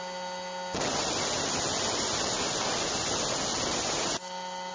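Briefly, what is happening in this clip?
Drill press running a hole cutter through a thick steel plate, its motor and the cutting going steadily.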